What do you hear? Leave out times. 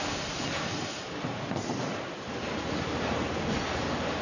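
Steady factory machinery noise with frequent sharp metallic clinks and rattles of steel wire baskets knocking against each other and against a steel rack as they are hung up.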